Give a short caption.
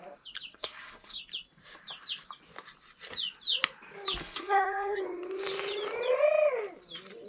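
Chickens: many short high peeps throughout.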